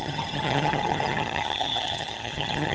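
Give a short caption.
Underwater bubbling and gurgling from a scuba diver's exhaled air, heard through the camera's waterproof housing. It starts suddenly and goes on as a rough, uneven low bubbling.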